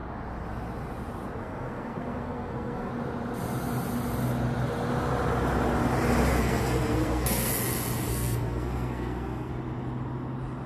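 Jet airliners taxiing past: a steady engine hum that swells to its loudest about six and a half seconds in, then fades.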